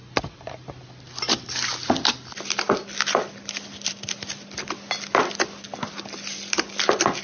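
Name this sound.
slime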